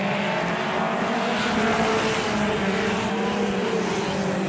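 A pack of stadium stock cars accelerating at full throttle on the green-flag start and passing close by, many engine notes overlapping and shifting in pitch. The sound is loudest about two seconds in.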